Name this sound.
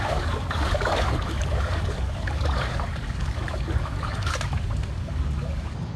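water splashing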